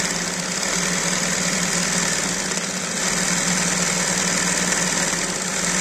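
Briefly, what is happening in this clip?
Industrial embroidery sewing machine stitching at speed, with the fabric stretched in a hoop.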